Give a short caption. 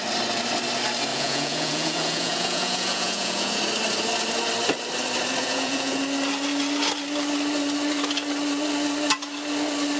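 Commercial countertop blender in a sound enclosure running a preset program, crushing ice and fruit for a smoothie.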